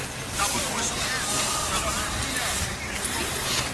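Distant, indistinct voices of players and spectators across a sports field, over a steady low background rumble.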